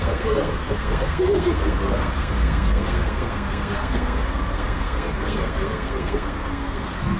Binaural recording of a tram ride from Arena to Könyves Kálmán körút.
Recorded with Soundman OKM on Zoom H2n.
Közép-Magyarország, Magyarország, January 2017